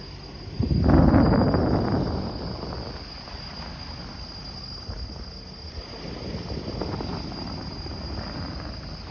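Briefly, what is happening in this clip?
Insects in the seaside trees giving a steady high-pitched drone, broken by gusts of wind buffeting the microphone.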